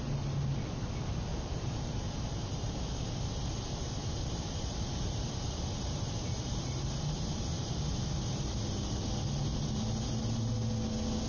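Steady outdoor hiss with a high insect drone, and low fly buzzing that comes and goes several times over a carcass swarming with blow flies and maggots.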